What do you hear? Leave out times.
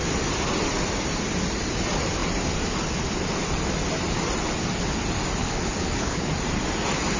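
Water released through the open sluice gates of a masonry dam, rushing and churning as whitewater in the river below, a steady unbroken noise.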